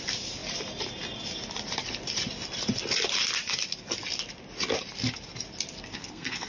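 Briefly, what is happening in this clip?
A courier parcel's plastic-and-paper wrapping being torn open and crumpled by hand, with irregular ripping and crackling and sharp crinkles throughout.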